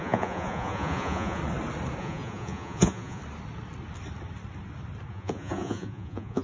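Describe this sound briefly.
Sharp knocks and clinks of wooden and metal hive parts being handled as a beehive is opened, a few single strokes spread out.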